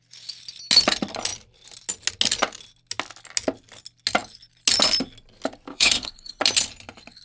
Sound effects > Objects / House appliances
Clatter of glass falling onto glass from a short distance, no shatter
The sound of glass falling on glass. Could be used for a breaking a window, or in my case I used it for a monster crawling through a broken window. Made in studio, no background noise.
breaking, clatter, falling